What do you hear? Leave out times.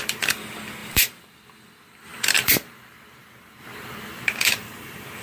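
Sharp clicks of a long-nosed butane utility lighter's trigger being worked to light a scrap of newspaper.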